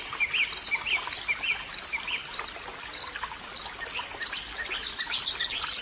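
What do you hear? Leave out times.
Nature ambience.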